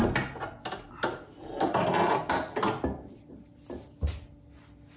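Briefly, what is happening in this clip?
Clacks, knocks and a rougher rattling stretch of hand work on a Nissan 350Z's rear axles as they are pulled out from under the car.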